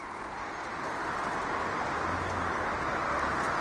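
Road traffic noise heard from a bicycle riding along a city road, growing steadily louder.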